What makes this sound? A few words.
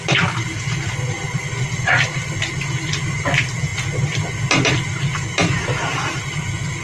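spatula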